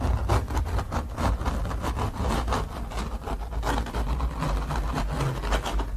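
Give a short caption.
Fingernails scratching rapidly over a stretched canvas print held right at the microphone.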